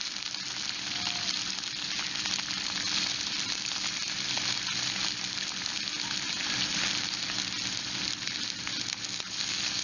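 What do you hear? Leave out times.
Small whole fish frying in oil in a pan over a wood fire: a steady, dense sizzle with fine crackling.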